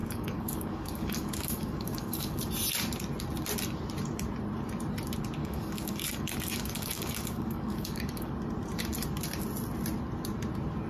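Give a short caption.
Close handling sounds at a desk: crinkly rustling and scattered light clicks and taps as a small crumpled yellow wrapper or paper is worked in the hands.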